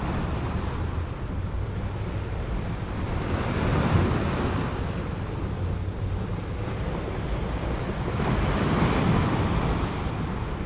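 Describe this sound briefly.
Ambience recording of waves crashing on a rocky beach.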